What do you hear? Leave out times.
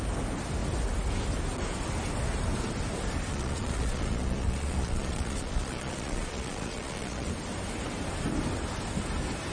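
Steady rain falling, with low thunder rumbling underneath that swells and eases several times.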